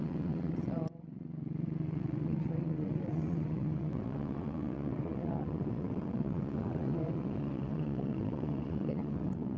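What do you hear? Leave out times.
Street traffic: vehicle engines running and passing, with people talking in the background.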